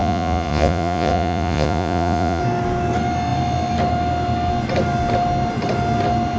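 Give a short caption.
A 25-ton hydraulic forging press running with a steady whine, with frequent short clicks and knocks as its ram presses a red-hot steel canister billet.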